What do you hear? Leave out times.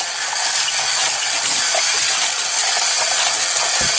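Motorized Hot Wheels Power Tower wall-track set running steadily: a continuous whirring clatter of its plastic gear and ratchet mechanism.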